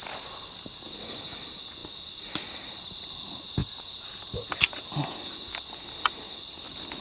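Insects chirring in a steady, high, finely pulsing trill, with a few scattered light clicks and knocks.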